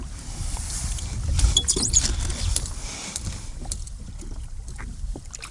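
Sounds aboard a fishing kayak: a low steady rumble with scattered light clicks and knocks.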